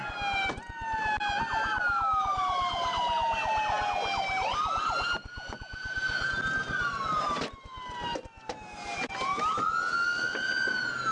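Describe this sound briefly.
Police car siren.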